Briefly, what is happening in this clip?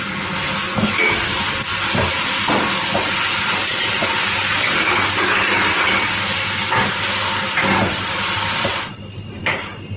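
Knife strokes and knocks on a plastic cutting board as an apple is sliced.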